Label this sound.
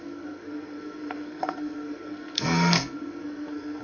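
desoldering station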